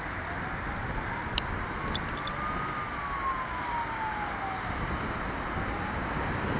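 An emergency-vehicle siren wailing in a slow rise and fall, about one cycle every four to five seconds, over a steady rumble of city traffic and wind on the microphone.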